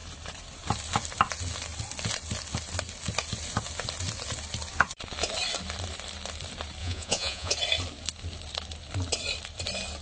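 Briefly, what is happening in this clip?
Small fried fish sizzling in hot oil in a metal wok, with a metal spatula scraping and clinking against the wok as the fish are stirred and lifted out.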